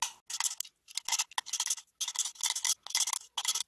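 Metal spoon scraping and ticking against the side of a glass beaker as it stirs thick cream, in short irregular strokes, about two or three a second.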